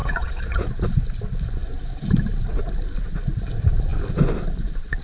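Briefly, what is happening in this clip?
Muffled underwater sound: a steady low rumble of moving water with a few faint clicks and knocks scattered through it.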